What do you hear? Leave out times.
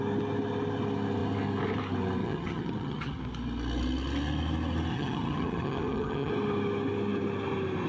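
Caterpillar D6R XL bulldozer's diesel engine running hard as the machine pushes through brush and debris.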